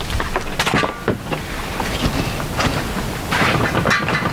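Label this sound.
hose spray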